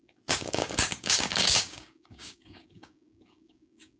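A deck of tarot cards being shuffled: a quick run of rapid crackling card flicks starting about half a second in and lasting about a second and a half, followed by a few soft taps.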